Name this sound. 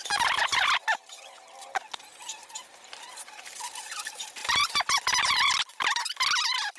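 vegetable cutting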